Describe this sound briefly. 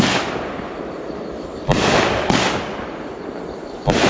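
Ghost Pepper 200 gram multi-shot firework cake firing.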